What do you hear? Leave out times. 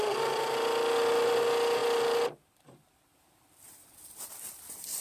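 Small electric motor of a toy RC boat whining in bursts of throttle.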